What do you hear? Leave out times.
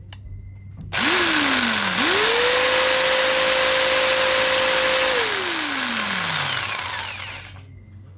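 Makita-labelled 750 W corded jigsaw running unloaded, triggered on in several runs.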